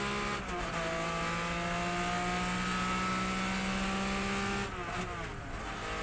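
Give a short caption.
1972 Datsun 240Z C Production race car's straight-six engine at racing speed, heard from inside the cockpit. Its pitch climbs steadily in each gear and drops sharply at upshifts.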